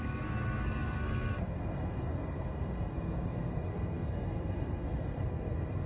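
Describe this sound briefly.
Airplane cabin noise from a window seat.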